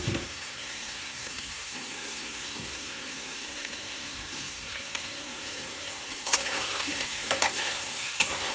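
Chicken pieces, onion and green capsicum sizzling steadily in a stainless steel pan, with a low thump right at the start. From about six and a half seconds in, a spatula scrapes and knocks against the pan as the mix is stirred.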